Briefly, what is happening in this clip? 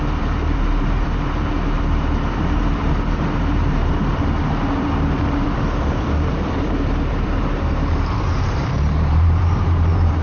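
Irish Rail diesel train running in the station.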